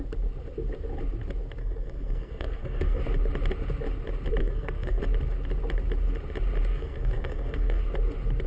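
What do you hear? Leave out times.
Steady wind buffeting a GoPro camera on a boat in a 10–15 knot breeze, with choppy water slapping the hull and small knocks now and then.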